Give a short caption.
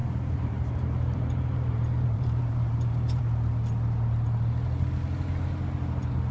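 Truck engine running steadily while towing a snow-grooming drag over a snow track, with a low drone whose pitch shifts a few times as the speed changes, under a steady noise of tyres and wind.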